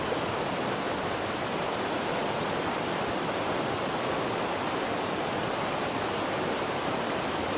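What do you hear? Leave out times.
Fast-flowing river rushing steadily over rocks and through rapids.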